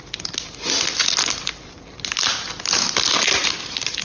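Foil trading-card pack wrapper being torn open and crinkled by hands in nitrile gloves, in short bursts about a second in and again near the end, with a brief pause between.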